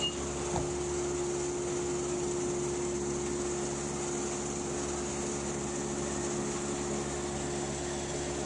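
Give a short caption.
Belt conveyor running.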